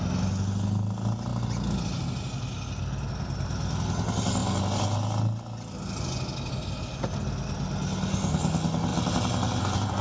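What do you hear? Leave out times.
Scania 164L 580 V8 truck engine with an open exhaust pipe, heard from inside the cab while driving. Its deep note climbs and falls with each pull.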